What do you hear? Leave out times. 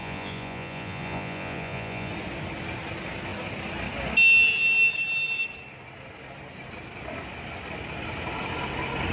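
Steady street traffic noise, broken by two sudden cuts.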